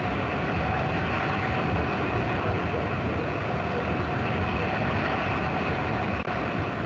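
Steady background noise from an open microphone: an even hiss with a faint thin hum and no distinct events.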